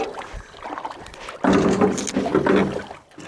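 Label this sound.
water splash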